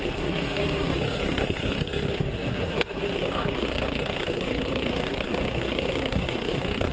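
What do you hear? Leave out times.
Sodikart RT8 rental kart's four-stroke engine running hard on track, close to the microphone. Its revs rise and fall as the driver accelerates out of corners and lifts into them.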